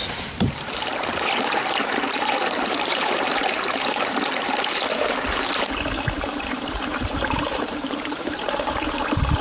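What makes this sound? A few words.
water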